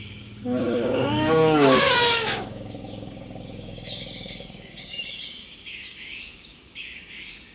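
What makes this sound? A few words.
elephant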